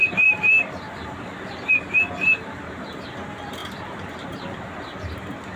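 Whistling: two quick runs of three short, high whistled notes, each note slightly arched. The second run comes about two seconds in and is a little softer.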